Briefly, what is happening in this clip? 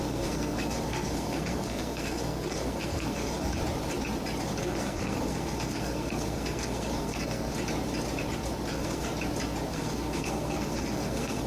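Weight-driven cuckoo clock ticking steadily and faintly.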